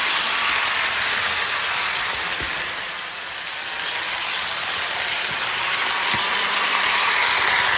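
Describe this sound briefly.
Katsumi Diamond Series C59 HO-scale model steam locomotive running around a loop of track: a steady mechanical whir of its motor and gearing with the wheels rattling on the rails.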